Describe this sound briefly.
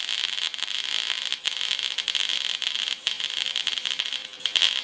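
MIG welding arc from an Eastwood MIG 250 running 0.025 wire vertical up, crackling steadily.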